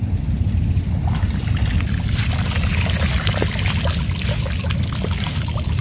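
Water pouring and dripping from a cast net as it is hauled up out of the water, starting about a second in and thinning out near the end, over a steady low rumble.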